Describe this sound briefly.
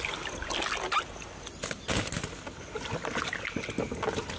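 Hands washing potatoes in a plastic tub of water: irregular splashing and sloshing, with wet potatoes knocking together and a few sharp knocks as they drop into a wicker basket.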